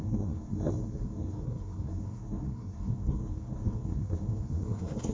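JCB backhoe loader's diesel engine running steadily under load as the backhoe arm digs and lifts a bucket of soil. Near the end, a brief rush as the soil pours out of the bucket.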